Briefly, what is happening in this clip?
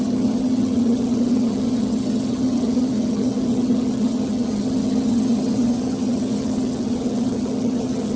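Air-fed gravity spray gun hissing steadily as it sprays primer, over the steady hum of the spray booth's air extraction.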